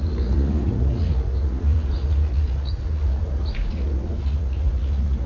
In the garden area of a farm house on an early summer morning. The sound of a garden shower and the sound of several group of shots in the distance.
topographic field recordings - international ambiences and scapes